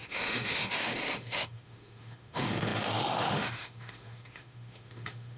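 Leather strip being drawn through the blade of a hand-held adjustable lace cutter, a rasping scrape in two pulls of about a second each, followed by a few light ticks.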